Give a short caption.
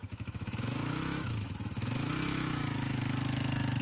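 Honda CG125's single-cylinder four-stroke engine pulling away from idle.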